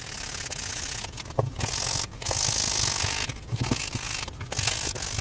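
Waterproof #400 sandpaper rubbing back and forth along the cut edge of chrome-tanned leather, a run of scratchy strokes about a second long with short breaks between them, sped up in fast-forward. It is the edge being smoothed before an edge finish goes on.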